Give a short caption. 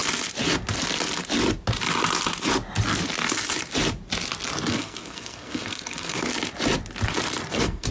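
Hands kneading and squeezing pink slime with sprinkles mixed in.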